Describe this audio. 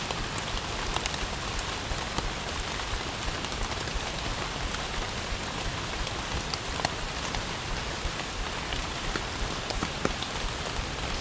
Soundscapes > Nature
2025 09 08 05h00 Gergueil in combe de poisot - Vorest valley ambience
Subject : Ambience recording of the forest. Inside a "combe" (bottom of valley) forest. Microphone was under a bolder/rock with a tree ontop a few meters from the path. Date YMD : 2025 September 08, 05h00 Location : Gergueil 21410 Bourgogne-Franche-Comté Côte-d'Or France. Hardware : Zoom H2n XY mode. Small rig magic arm. Weather : Rain. Processing : Trimmed and normalised in Audacity. Zoom was set at 6gain, added a little in post. Notes : Nothing of significance, I don't hear many animals sadly. There is a thunderstorm and heavy rain in the recording.
ambience, 21410, combe, downpour, H2n, Tascam, Gergueil, rain, valley, nature, ambiance, Zoom, night, forest, field-recording, France, country-side, XY, Cote-dor, rural